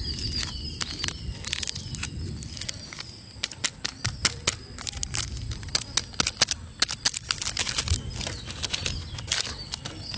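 Foil Maggi masala seasoning sachets being crinkled and squeezed as the powder is shaken out into a steel bowl: a dense run of sharp, crisp crinkles that thins out near the end. Birds chirp faintly in the background.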